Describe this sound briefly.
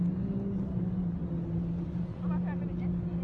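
A motorboat's engine running with a steady low drone under the noise of the hull on the water.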